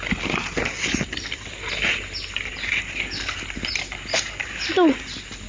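Leaves and twigs of a dokong tree rustling and brushing close against the phone as it moves through the foliage, a dry irregular scratching, with a short spoken word near the end.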